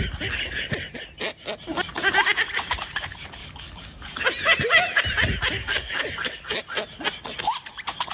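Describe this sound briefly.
High-pitched snickering laughter, coming in several bouts with short pauses between.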